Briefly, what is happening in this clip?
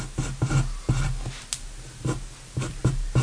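Pencil scratching on a sheet of paper on a wooden tabletop, in many quick short strokes as little trees are sketched onto a map.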